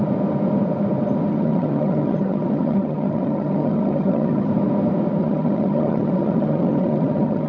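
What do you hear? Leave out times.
Cabin noise of a Boeing 777-200 in cruise, heard inside the cabin at a window seat over the wing: a loud, even rush of jet engines and airflow with a few steady hum tones.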